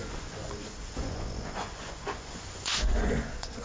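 A single loud, sharp smack about three seconds in, followed by a brief low rumble and a couple of lighter clicks near the end, over quiet room noise.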